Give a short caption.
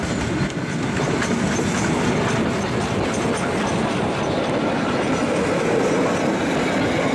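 Pt47 steam locomotive and its passenger coaches passing close by, with wheels clattering over the rail joints.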